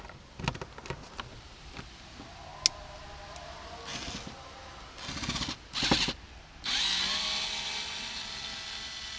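Cordless screwdriver running after a few light knocks: short bursts of motor whir, then a steady whir for nearly three seconds near the end as it drives out the screw in a car door's inner handle recess.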